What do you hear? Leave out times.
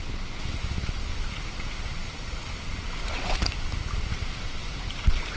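Steady rushing roar of the La Fortuna waterfall and its choppy plunge-pool water, heard from right at the water surface.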